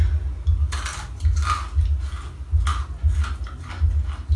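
Someone chewing a crunchy snack: scattered crisp crunches over a low hum that pulses two or three times a second.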